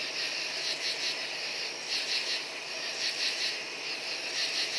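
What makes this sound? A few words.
insects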